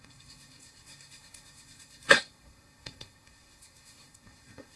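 Makeup sponge dabbing ink onto a cardstock heart in faint rapid taps, over a steady low hum. About two seconds in comes one short, loud, throaty sound, much louder than the dabbing.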